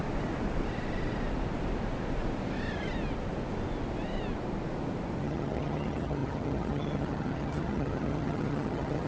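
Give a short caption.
Ocean surf breaking and washing in a steady roar of noise.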